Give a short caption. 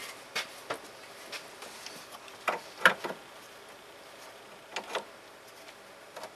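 Hand-tool work: scattered sharp clicks and knocks.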